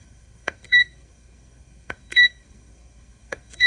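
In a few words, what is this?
clamp meter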